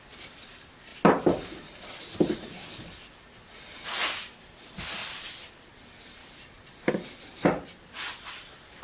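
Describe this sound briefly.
Cloth rag rubbing and scuffing over a wooden saw handle, working finish into it, with a few sharp knocks of the handle against the wooden workbench.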